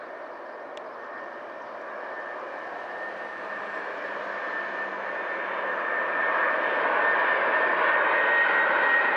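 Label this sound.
jet airliner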